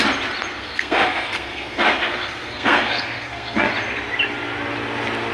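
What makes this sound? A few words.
motorcycle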